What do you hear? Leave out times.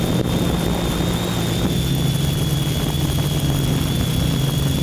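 Electric motors and propellers of an FPV multirotor in flight, picked up by its onboard camera: a steady drone with a low hum that shifts slightly in pitch, a thin high whine and rushing noise.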